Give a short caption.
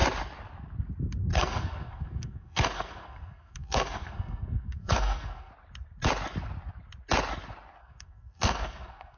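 Taurus TX22 Compact .22 LR pistol firing about two dozen sharp cracks.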